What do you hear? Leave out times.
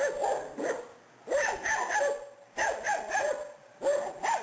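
Several puppies barking and yapping over and over, their high, overlapping barks nearly continuous with a few brief pauses. They are barking at a chicken they are too scared to go near.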